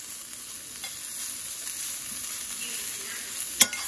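Chopped bacon and sliced garlic sizzling in a frying pan as they are stirred, the bacon starting to render its fat. One sharp click near the end.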